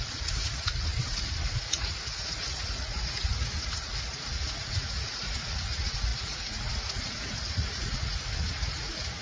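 Steady outdoor background noise: a hiss with an irregular low rumble.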